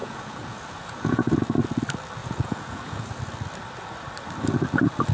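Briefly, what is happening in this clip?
Underwater sound of a snorkeler breathing through a snorkel.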